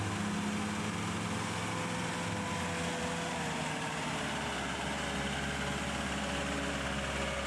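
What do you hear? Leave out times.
Diesel engines of loaded light trucks running steadily as they pull up a steep climb, their pitch drifting slowly up and down.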